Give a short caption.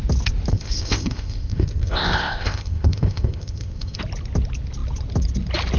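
A hooked largemouth bass splashing and thrashing at the surface beside the boat.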